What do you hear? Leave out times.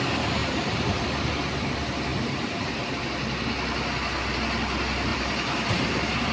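Truck's diesel engine running steadily as it drives at low speed, heard from inside the cab.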